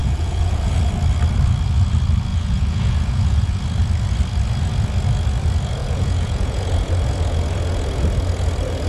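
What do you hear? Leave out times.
Steady low rumble of wind and road vibration on a bicycle-mounted camera riding along a city street, with traffic noise mixed in.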